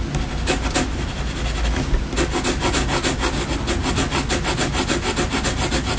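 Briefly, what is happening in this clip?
Pencil scratching faintly on paper in quick back-and-forth shading strokes, filling in a large dark area.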